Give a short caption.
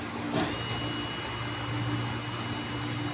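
Small electric pet nail grinder's motor running with a steady hum.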